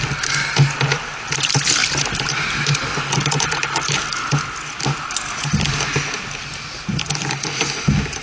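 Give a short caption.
Water splashing and sloshing beside a kayak as a hooked barracuda is held at the surface in a lip grip, with many small knocks and clicks against the kayak's hull.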